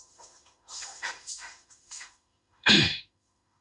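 Baby long-tailed macaque giving several short, high-pitched squeaking cries. Just before the end comes one sudden, loud, short noisy burst.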